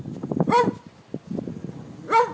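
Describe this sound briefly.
Small dogs barking in short, sharp yaps, about eight in two runs with a pause between, over a low rough rumble.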